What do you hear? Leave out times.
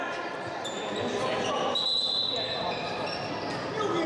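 A handball bouncing on a wooden sports-hall floor during play, mixed with players' voices calling out, all echoing in the large hall.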